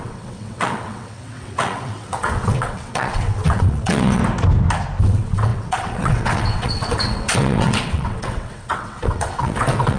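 Table tennis ball struck back and forth in a rally, a string of sharp clicks of ball on bats and table at uneven intervals in a sports hall. Low thuds come through the middle of the rally.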